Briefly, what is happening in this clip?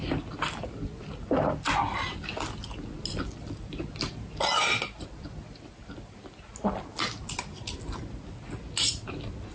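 Close-miked chewing of food, with many short clicks and a few louder noisy bursts scattered irregularly through it.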